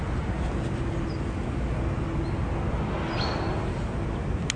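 Steady low rumble of distant traffic, with a few faint, short, high chirps and a single sharp click near the end.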